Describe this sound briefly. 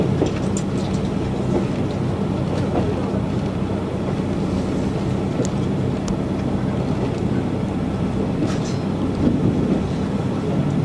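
A KiHa 185 series diesel railcar running at speed, heard from inside the passenger cabin: a steady drone of the diesel engine and wheels on the rails, with scattered clicks from rail joints.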